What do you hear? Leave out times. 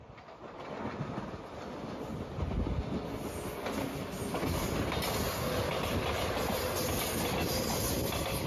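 JR 115 series electric train passing close by, its wheels clicking over rail joints.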